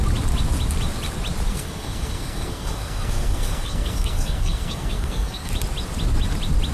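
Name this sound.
bird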